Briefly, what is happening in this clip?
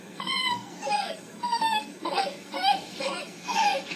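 Dog whimpering.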